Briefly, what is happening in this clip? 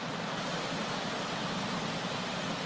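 Floodwater flowing across a paved road and spilling over its edge, a steady, even rush of water.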